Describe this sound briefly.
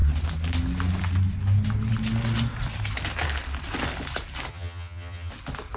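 Soft blocks of reformed gym chalk crushed and crumbled by hand over a heap of loose chalk powder: a run of small dry crunches and crackles.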